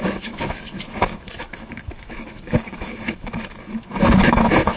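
Boat's outboard motor idling with a low steady hum, under scattered knocks and scuffs of movement on the deck. A louder burst of noise comes about four seconds in.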